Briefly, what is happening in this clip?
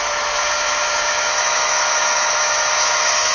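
Opened VCR spooling a mouldy VHS tape at speed past a tissue cleaning pad.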